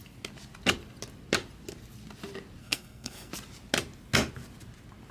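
Glossy Bowman Chrome baseball cards being flipped off a hand-held stack one at a time: faint, quick clicks and slides of card on card, about two a second at an uneven pace.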